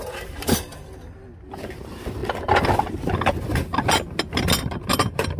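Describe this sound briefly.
Knocks and clinks of household goods being handled and rummaged through in a box.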